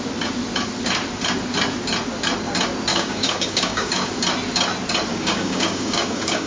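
Steady rhythmic knocking of sharp strokes, about three or four a second, over a steady low hum in a working kitchen.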